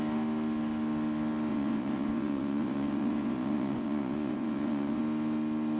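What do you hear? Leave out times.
Motorboat engine running at a steady throttle while towing, over the rush of the wake and wind.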